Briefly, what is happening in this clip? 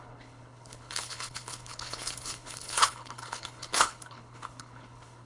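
Foil hockey card packs being torn open, the wrappers crinkling and rustling, with a scattering of sharp rips, over a faint steady low hum.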